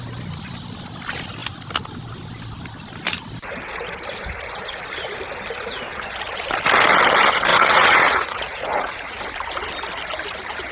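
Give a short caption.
Stream water running and trickling.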